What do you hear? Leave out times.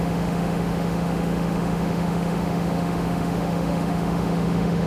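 Engine running at a steady speed, driving the hydraulically powered belt conveyor of a Mid State field/nut elevator.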